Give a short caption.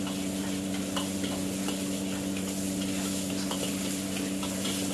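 Vegetables sizzling in a hot wok as a steel ladle stirs and scrapes them, with short clicks of the ladle against the pan, over a steady low hum.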